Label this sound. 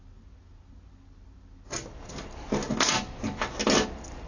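screws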